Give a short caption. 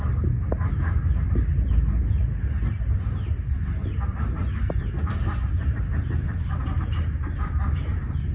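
Chickens clucking.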